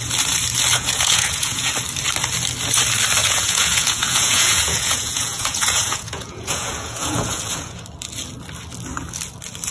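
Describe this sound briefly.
Jars being handled in a cardboard box.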